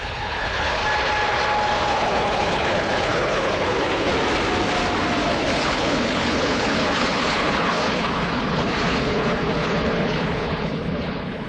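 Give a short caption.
Boeing 747-8F's four GEnx turbofans at take-off power during lift-off and climb-out.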